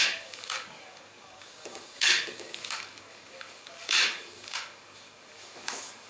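Long-nosed piezo utility lighter clicked four times, about every two seconds, each a sharp snap followed by a softer click about half a second later, while it fails to light a methylated spirits burner.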